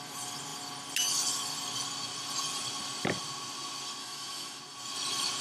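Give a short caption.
Small metal clicks and clinks of a turbocharger's turbine-wheel shaft and its piston ring seal being handled and worked together by hand.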